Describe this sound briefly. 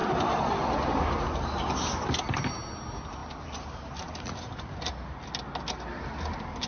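Metal hand tools being handled against a bolted-in rear strut brace: rustling and small clicks.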